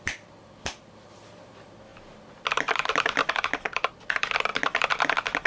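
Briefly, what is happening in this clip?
Typing on a Keychron Q1 aluminium mechanical keyboard with Tecsee Ice Candy linear switches, dampened with Coban wrap on the PCB, foam under the F-row and tape along the case edges against the stock case's hollow, pingy sound. A few single key presses.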